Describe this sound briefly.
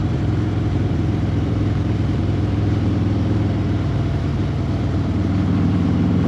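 A vehicle engine running steadily, its pitch shifting up or down a few times.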